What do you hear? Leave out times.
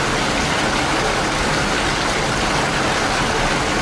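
Steady rain falling, an even hiss of rain and drops that keeps up without a break.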